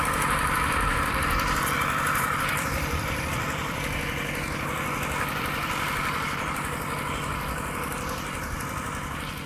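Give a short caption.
Single-cylinder diesel engine of a Kubota RT120 two-wheel walking tractor running steadily under load as it pulls through paddy mud on cage wheels. It fades as the tractor moves off.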